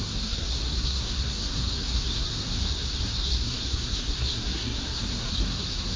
Next to the baseball field, Cicada cry, birds sound, traffic sound